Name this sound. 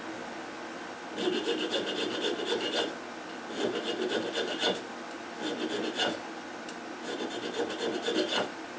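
file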